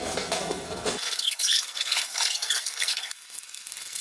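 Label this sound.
plastic wrap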